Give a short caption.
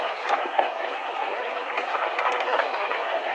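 Small rocky stream rushing over stones close by: a steady flow of water with small splashes throughout.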